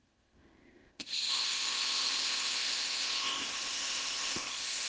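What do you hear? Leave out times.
Electric heat gun switched on.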